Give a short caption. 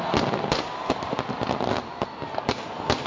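Aerial fireworks shells bursting in quick, irregular succession.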